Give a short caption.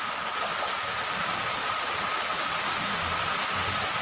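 Steady rain falling on a plastic greenhouse roof, an even hiss.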